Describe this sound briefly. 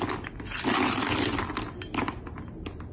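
A metal scoop digging through dry dog kibble in a plastic storage bin.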